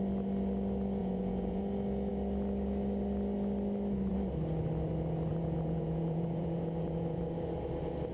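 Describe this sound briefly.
Car engine under load heard from inside the cabin, with steady road and wind noise.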